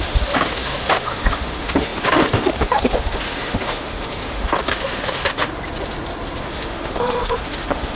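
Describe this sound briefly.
Food sizzling in a frying pan, with scattered clicks and scrapes of a cooking utensil.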